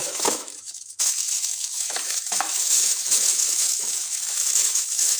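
Clear plastic bag crinkling and rustling as a salt and pepper grinder set is pulled from its cardboard box and handled in its wrapping. There is a short lull about a second in, then steady crinkling.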